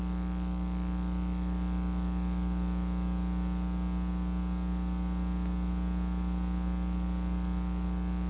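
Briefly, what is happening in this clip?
Steady electrical mains hum and buzz on the audio line, a low hum with a stack of buzzy overtones that does not change.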